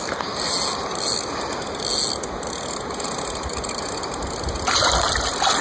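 Fishing reel ticking as line is wound in on a hooked sturgeon. About four and a half seconds in, louder splashing as the sturgeon thrashes at the surface close to the bank.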